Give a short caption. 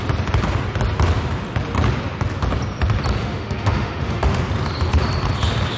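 Several basketballs being dribbled and passed on a hardwood gym floor, many overlapping bounces with no steady rhythm, ringing in a large hall.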